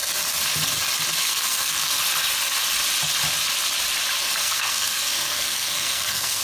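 Potato chunks sizzling steadily in hot oil in a nonstick pot, with a few light knocks of a spatula against the pan.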